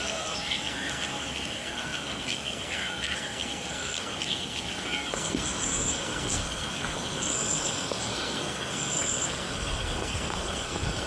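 Outdoor ambience of birds calling in short chirps and whistles over a steady high buzz of insects. A low rumble comes in near the end.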